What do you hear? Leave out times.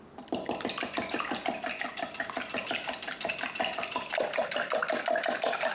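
Metal wire whisk beating raw eggs in a glass measuring cup.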